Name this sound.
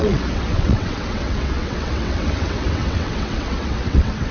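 wind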